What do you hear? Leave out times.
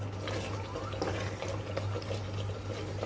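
Mutton in masala bubbling and sizzling in its own released juices in an aluminium pressure cooker, with a wooden spatula scraping against the pot as it is stirred.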